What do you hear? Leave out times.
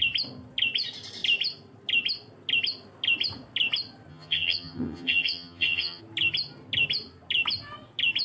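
Ashy tailorbird (prenjak klawu) calling nonstop in a single repeated phrase.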